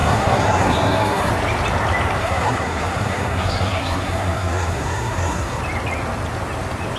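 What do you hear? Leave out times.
Outdoor background noise: a steady rushing rumble that slowly fades, with a few faint bird chirps scattered through it.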